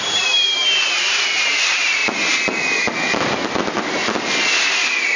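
Castillo firework tower burning: several whistles sliding slowly down in pitch over a steady hiss, joined a little under halfway in by a rapid crackle of small bangs.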